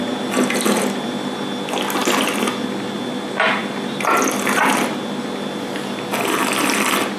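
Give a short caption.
A person sipping a spirit and working it around the mouth. There are several short sucking, slurping breaths drawn through the lips over the liquid.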